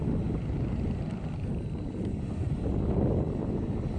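Bell 407 helicopter hovering low, its turbine and four-blade main rotor running steadily with a rapid low rotor beat.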